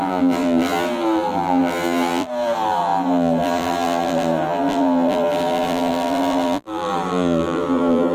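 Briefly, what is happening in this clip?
Motorcycle fitted with a loud aftermarket open 'knalpot brong' exhaust, an exhaust that does not meet the legal technical specification, being revved hard again and again, its pitch climbing and falling with each blip. The sound cuts out abruptly a few times.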